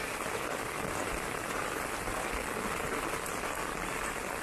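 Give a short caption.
Steady rain falling on a paved road and the surrounding foliage, an even hiss.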